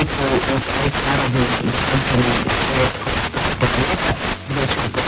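Weak long-distance FM radio broadcast received by troposcatter: a voice talking, half buried in heavy hiss that flickers as the signal fades in and out.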